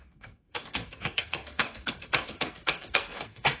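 Tarot cards being shuffled by hand: a quick, uneven run of card clicks and flicks starting about a second in.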